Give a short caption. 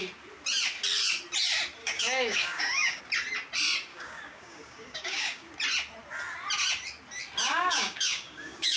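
Parakeets squawking: bunches of short, shrill calls repeated in quick runs with brief pauses between them.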